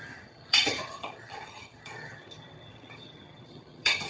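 Steel ladle clanking against a metal pressure cooker and a steel bowl as boiled jackfruit pieces are scooped out. Two sharp, ringing clanks come, one a little under a second in and one near the end, with lighter knocks between.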